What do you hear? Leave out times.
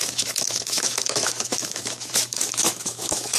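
Clear plastic clamshell packaging crinkling and crackling as hands flex and pull it open.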